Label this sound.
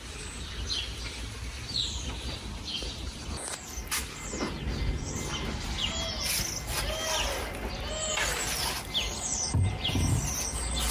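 spray gun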